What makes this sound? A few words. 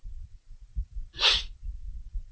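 computer clicks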